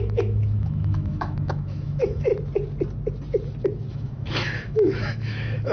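A man's stifled giggling behind his hand: a string of short, squeaky laugh bursts at uneven spacing, with a louder breathy laugh near the end, over a steady low hum.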